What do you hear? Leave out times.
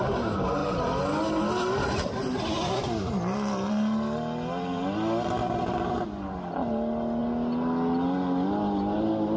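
Drag racing cars accelerating hard down the strip, the engine pitch climbing through each gear and dropping back at every shift, several times over.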